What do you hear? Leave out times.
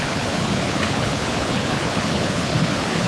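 Flash-flood torrent of muddy water carrying debris, a loud, steady rush of water.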